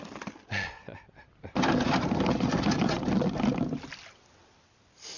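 A couple of knocks as a box is set down in a canoe, then about two seconds of loud scraping and sloshing as the canoe is pushed off the gravel shore into the water, followed by a brief splash-like hiss near the end.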